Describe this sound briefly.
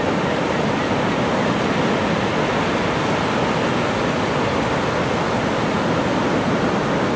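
Ocean surf.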